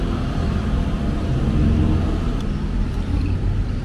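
Bristol Venturi 500 motorcycle engine idling steadily in neutral.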